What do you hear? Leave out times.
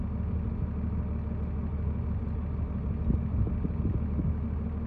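An engine idling steadily, with a few faint clicks over it.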